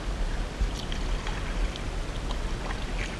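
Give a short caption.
Canoe being paddled: repeated paddle strokes swishing and splashing.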